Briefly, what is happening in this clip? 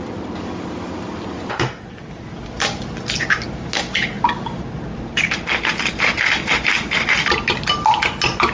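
Eggs beaten briskly in a glass measuring cup.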